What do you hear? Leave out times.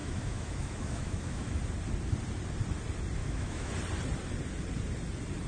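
Flooded mountain stream (khad) rushing in a muddy torrent: a steady, unbroken noise of churning water.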